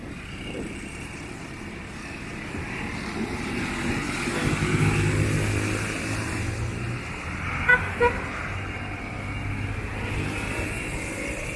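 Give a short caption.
Motorcycle traffic passing.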